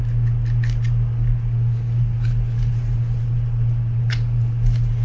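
Parts of a Penn Spinfisher 550SSG spinning reel being handled by hand: a few light clicks and scrapes as fingers work the greasy rotor and its brake parts, over a steady low hum.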